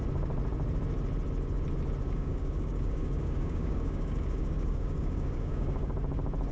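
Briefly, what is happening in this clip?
Helicopter in flight: engine and rotor running steadily and loudly, several constant tones over a dense roar, with no change in pitch or level.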